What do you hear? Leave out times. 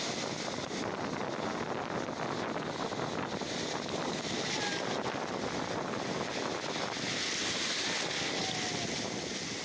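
Sea surf breaking and washing in over sand and rocks, with wind buffeting the microphone.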